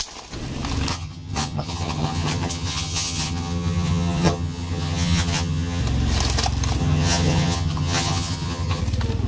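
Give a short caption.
Bubble wrap and plastic packaging crinkling and rustling as hands pull it off a parcel, with scattered sharp crackles.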